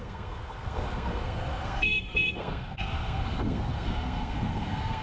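A Sur-Ron X electric dirt bike on the move, with steady wind rumble on the microphone and a light motor-and-drive whine that rises slightly in pitch toward the end. Two quick horn beeps sound about one and a half seconds in.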